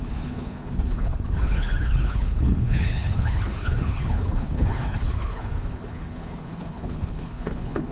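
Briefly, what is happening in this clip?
Wind buffeting the microphone over choppy water lapping against a plastic kayak hull.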